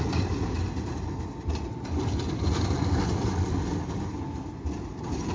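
Electric tram passing close by at low speed, giving a steady low rumble of wheels on rails and running gear.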